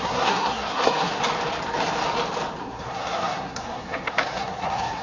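Ice clinking and rattling in a plastic cup as iced coffee is stirred with a spoon, over a steady hum.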